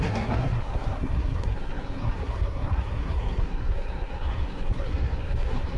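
Indian Railways passenger coach running along the track, heard from an open window: a steady low rumble of the wheels on the rails, with short bursts of wheel clatter about half a second in and again near the end.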